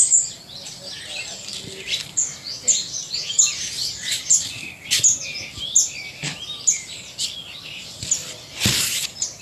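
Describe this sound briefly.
Several small birds chirping and singing in a dense, overlapping chorus of short high notes.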